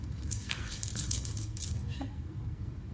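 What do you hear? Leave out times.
Scattered short rustles and rattles of a small hand-held toy being waved and handled, over a steady low hum.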